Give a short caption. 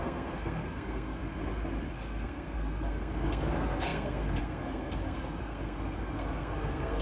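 Running noise of a Yokohama Municipal Subway 3000S train with Mitsubishi IGBT-VVVF traction equipment, heard from inside the car: a loud, steady rumble of wheels, track and motors with a faint inverter whine.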